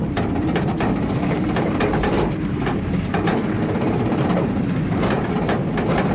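Empty steel log-arch trailer rattling and clanking irregularly as it is towed over gravel behind a pickup truck, over a steady drone of engine and tyres.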